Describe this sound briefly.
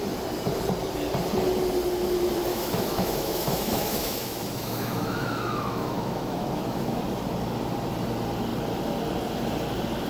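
Electric commuter trains on the Tozai Line.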